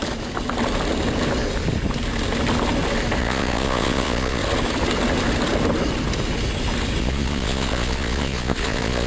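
Mountain bike descending a dusty trail at speed: a steady rush of wind on the microphone over the rumble of the tyres on the dirt.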